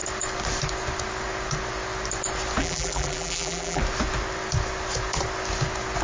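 Irregular keystrokes on a computer keyboard, sparse and uneven, over a faint steady hum.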